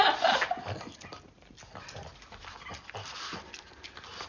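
Boston terrier snuffling and licking cake crumbs off a plate, with small wet licking clicks. A brief, louder voice-like sound comes in the first second.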